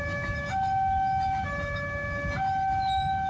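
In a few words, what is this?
level-crossing alarm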